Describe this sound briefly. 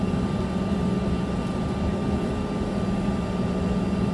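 Steady cabin noise of a small airliner taxiing after landing: the engines hum at idle with a low drone and a thin, steady high whine.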